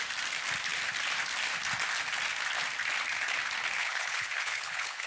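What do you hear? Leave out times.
Audience applauding.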